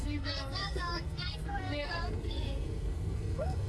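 Steady low rumble of a passenger van's engine and road noise heard from inside the moving cabin, with female voices chattering over it.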